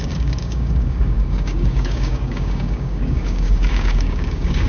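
Jeep Wrangler engine running low and steady, heard from inside the cabin while crawling off-road, with scattered clicks and rattles.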